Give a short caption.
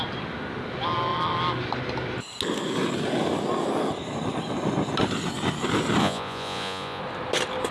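Geese honking now and then in short bursts of calls, with a few sharp clicks and knocks in between.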